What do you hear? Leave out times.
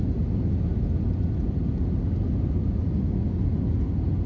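Steady cabin noise inside an Airbus A320-232 on approach: a deep, even rumble of airflow and its IAE V2500 turbofan engines, with a faint steady whine.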